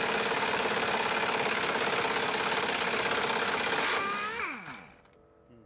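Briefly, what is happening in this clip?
Pneumatic impact wrench running on compressed air, spinning off a rear bumper bolt: two short bursts.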